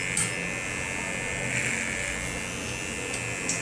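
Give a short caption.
Electric hair clipper running with a steady buzz during a haircut.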